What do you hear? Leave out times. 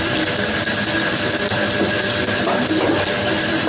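Chopped onions sizzling in a little hot oil in a nonstick pot.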